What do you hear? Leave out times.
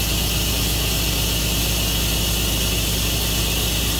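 Tru Cut sawmill running steadily as it saws through a catalpa log, with a constant engine drone under the cutting noise and no pauses.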